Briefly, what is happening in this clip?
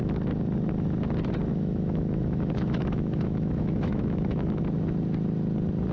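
Harley-Davidson Street 500's V-twin engine running at a steady cruise, with wind and road noise.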